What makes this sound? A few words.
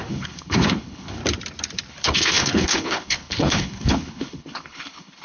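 handling noise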